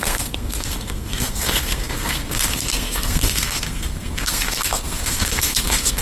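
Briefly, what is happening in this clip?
Strip of candy wrapper crinkling and being torn open close to the microphone: irregular crackles with a few sharper snaps.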